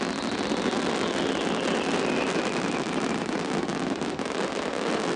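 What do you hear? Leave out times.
Grand-finale barrage of aerial firework shells: rapid overlapping bursts and crackle merge into one continuous heavy rumble.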